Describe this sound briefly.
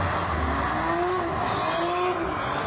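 BMW car doing doughnuts.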